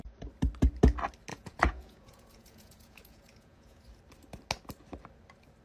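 Scattered light clicks and taps of a plastic powder compact being handled with long acrylic nails and a makeup brush. There are a few sharper taps in the first two seconds and a quick pair near five seconds.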